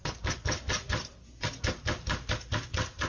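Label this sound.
knife chopping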